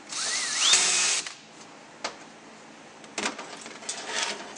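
Power drill running a solenoid mounting bolt down into an automatic transmission valve body: one run of a bit over a second, its whine rising in pitch as it spins up. A few sharp clicks and light metallic clatter follow as the valve body is handled.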